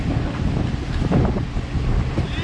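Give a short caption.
A commercial fishing boat's engine running with a steady low hum, with wind rushing on the microphone.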